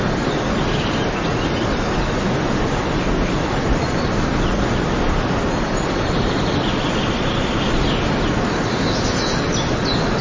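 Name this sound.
birds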